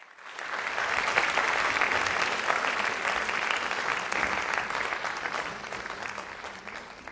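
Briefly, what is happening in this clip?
Audience applauding.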